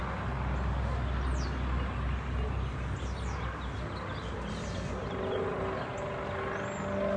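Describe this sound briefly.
Steady low rumble of a motor vehicle engine in the background, with faint bird chirps over it.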